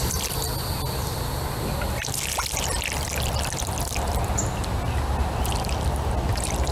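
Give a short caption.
Flush water pouring from the open end of a PVC condensate drain line onto wet ground, growing from a thin trickle to a steady gush with splashing. This is the air conditioner's drain line being flushed clear after the drain pan and evaporator coil were cleaned.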